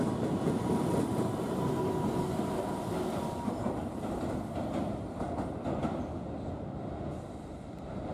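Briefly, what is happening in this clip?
Keihan 3000 series electric train pulling out of the platform, its motor whine rising in pitch as it gathers speed, over the rumble and clack of wheels on the rails.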